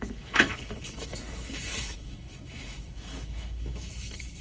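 Printed paper sheets being handled and rustling, with one sharp knock about half a second in, over a low steady hum.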